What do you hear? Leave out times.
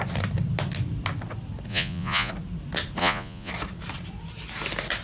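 Paper pages of a paperback colouring book turned by hand.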